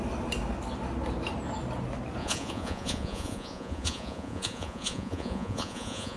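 Close-up eating sounds: chewing a mouthful of rice and pickled bamboo shoots, with scattered short crisp clicks from chopsticks against a ceramic bowl, over a steady low background hum.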